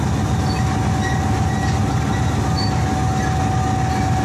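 RGE-20 diesel locomotive's engine running steadily at low revs with a deep rumble, while one steady high-pitched whine sounds over it.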